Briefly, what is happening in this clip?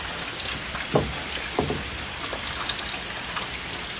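Light drizzle falling, a steady hiss of rain dotted with small drips and patters.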